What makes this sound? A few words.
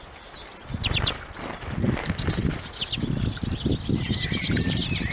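finch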